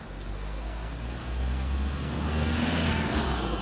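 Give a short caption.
A car drives past on the road.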